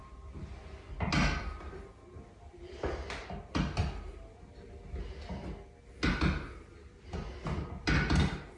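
Irregular knocks and clunks from a seated calf-raise machine as reps are worked, about one every one to two seconds, some with a short metallic ring.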